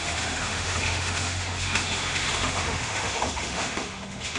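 Water gushing from a pipe into the cows' water container over the steady low hum of an electric water pump. The hum and the flow fade near the end as the pump is switched off.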